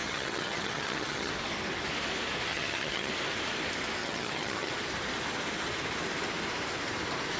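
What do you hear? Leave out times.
A 200 TPH three-stage stone crushing plant running, with its crushers and conveyor belts making a loud, steady, unbroken mechanical clatter.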